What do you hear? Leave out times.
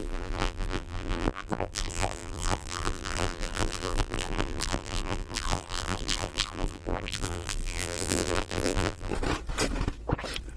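Ice being bitten and chewed close to the microphone: a steady run of crisp crunching and crackling.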